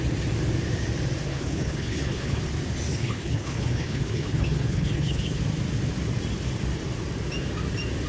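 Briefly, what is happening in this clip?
KAI diesel-electric locomotive running light, its engine giving a steady low rumble as it moves slowly up to a rake of passenger carriages to be coupled.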